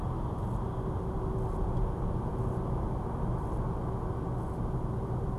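Steady low road and engine rumble inside a moving car, with a faint steady hum coming in about half a second in.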